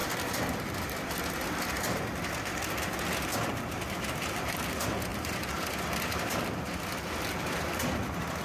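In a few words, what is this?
bag-making machine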